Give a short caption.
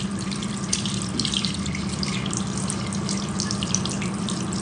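Tap water running steadily into a ceramic washbasin, splashing over hands being rinsed under the stream as dried henna paste is washed off.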